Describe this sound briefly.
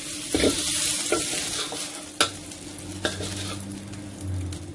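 Pork and octopus sizzling as they stir-fry in a metal wok, with a metal spatula scraping and clacking against the pan.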